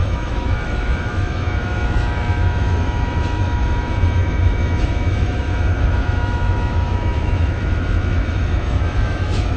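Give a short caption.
Stationary Korail Mugunghwa passenger train idling at the platform: a steady low drone with faint steady whining tones above it.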